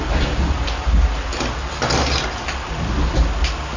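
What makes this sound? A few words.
clicks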